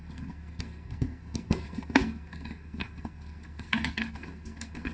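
Irregular light clicks, taps and rustles of hands working a plastic balloon holder and ribbon against a balloon, over a faint steady low hum.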